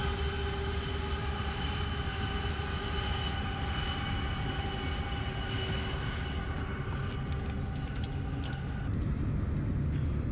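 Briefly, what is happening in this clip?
Freight train with diesel locomotives passing.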